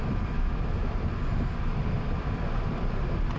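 Steady low rumble of an Airbus A380's cabin noise, heard from inside the cabin, with a faint steady tone above it.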